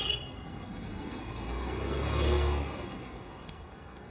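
A motor vehicle passing close by, its sound swelling to a peak a little past the middle and then fading away.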